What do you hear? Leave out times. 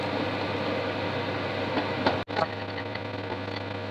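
Pancake batter frying in a frying pan on a gas hob: a steady sizzle.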